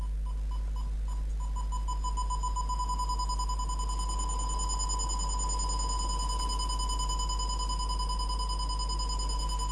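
RAKSA iDet selective RF detector beeping: short high beeps come faster and faster and merge into one continuous tone about one and a half seconds in, which cuts off sharply near the end. This is the detector's audio alert, signalling a strong signal at 433 MHz, the test bug's frequency.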